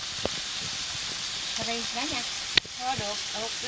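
Mixed vegetables stir-frying in a pan: a steady sizzle as they are stirred, with two sharp clinks about three seconds apart.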